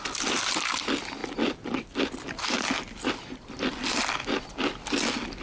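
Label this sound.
eating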